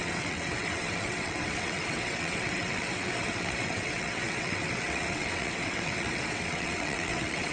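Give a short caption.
ZJ-2500 container sterilizing machine running with its chain conveyor, a steady mechanical noise.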